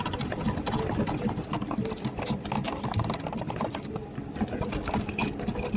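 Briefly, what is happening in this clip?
Rustling, scratching and small plastic clicks as gloved hands work a car's wiring harness and electrical connector.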